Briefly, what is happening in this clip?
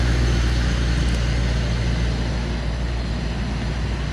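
A steady, loud, low engine drone that starts suddenly.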